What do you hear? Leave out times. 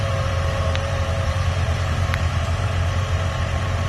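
Vehicle engine running steadily: a low, even rumble with a fainter steady hum above it.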